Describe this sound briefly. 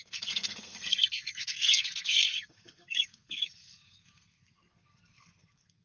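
Budgerigars chirping and chattering in quick, scratchy bursts that come in three spells with short lulls between.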